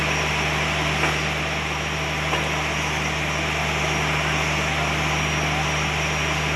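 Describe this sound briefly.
WAP-4 electric locomotive's cooling blowers and transformer running, a loud steady hum over a broad whirring noise as the train stands and starts to move off.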